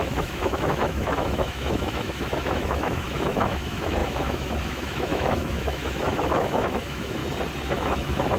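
A fishing boat's engine running under way with a steady low rumble, while wind buffets the microphone in irregular gusts.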